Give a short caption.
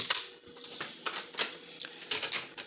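Footsteps walking indoors.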